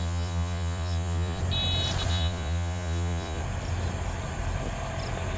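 Steady low drone of a distant engine. A brief, high-pitched beeping tone sounds about one and a half seconds in.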